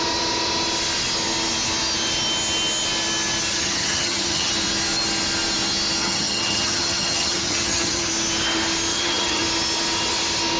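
Metabo HPT 36V MultiVolt brushless 10-inch table saw running on battery power and ripping a thin strip off a plywood board. The motor holds a steady hum, and the hiss of the blade cutting the wood comes in about half a second in and lasts until near the end. It is heard with the microphone right up against the saw.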